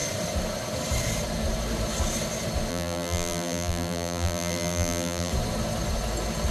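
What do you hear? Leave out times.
Bandsaw running steadily as it trims small pine sticks for rustic walking sticks.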